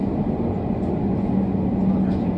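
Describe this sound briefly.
Elizabeth line Class 345 train running through a tunnel, heard from inside the carriage.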